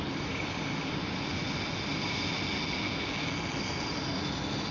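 Steady low background rumble, with a faint high fizzing hiss that comes in about a third of a second in: a piece of sodium reacting with water and giving off hydrogen.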